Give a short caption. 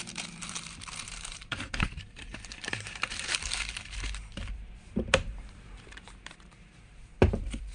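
Plastic MRE pouch crinkling and rustling as it is handled, with a few sharp knocks.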